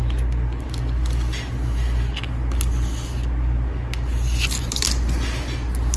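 Plastic card scraper dragged across a steel nail stamping plate, scraping purple and blue polish over the image, with a sharp click about four and a half seconds in, over a steady low hum.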